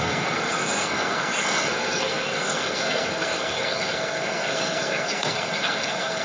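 A single short, sharp strike about five and a half seconds in: a golf club chipping a ball out of thick rough, the club hitting into the grass about an inch behind the ball. Around it, faint bird chirps over near-silent open-air quiet.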